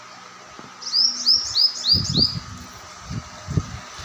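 A small bird chirping a quick run of about six short high notes, each sliding down in pitch, over about a second and a half. A few low thumps come later.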